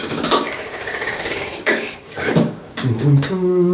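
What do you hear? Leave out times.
Vocal beatboxing of drum sounds in a tiled shower.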